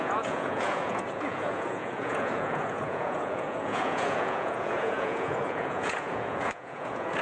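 Hubbub of many voices in a large hall, with scattered sharp clacks and knocks of table-football balls and rods, the loudest near the end.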